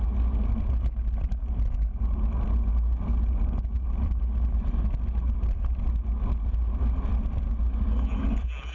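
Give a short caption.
Mountain bike rolling along a dirt trail, heard through a handlebar-mounted GoPro: steady, loud low rumble from wind buffeting the camera and tyres on the packed dirt. Scattered sharp clicks and rattles come from the bike over bumps.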